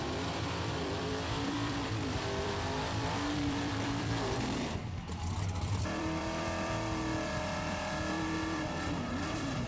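Super stock drag cars' V8 engines revving up and down hard through burnouts, rear tyres spinning in smoke. The sound breaks about four and a half seconds in and goes on with a second car.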